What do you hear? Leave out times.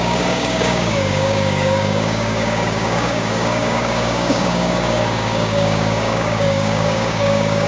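New Holland 3630 Special Edition tractor's diesel engine running steadily under load, pulling a tined cultivator through hard ground, with a slightly wavering whine over the engine note.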